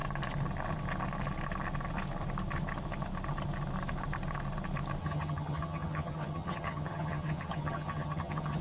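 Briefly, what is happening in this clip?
Stainless steel pot of salmon heads and salmon pieces with cabbage simmering in broth, bubbling with many small irregular pops and crackles over a steady low hum.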